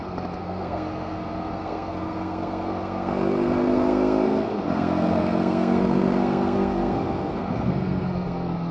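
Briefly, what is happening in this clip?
BMW G 310 R's 313 cc single-cylinder engine through its stock exhaust, heard from the rider's seat. It pulls up through the revs.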